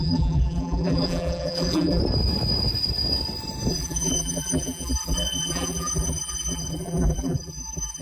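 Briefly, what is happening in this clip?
Freight train of covered hopper cars rolling past, its wheels squealing in several steady high tones over the rumble and knocking of the wheels on the rails.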